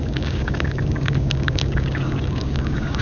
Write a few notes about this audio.
This recording was taken at the entrance of an ant nest. There's no further edition of any kind. Zoom H2n with primo EM 172, For better audio quality and other recordings you can follow this link: José Manuel Páez M.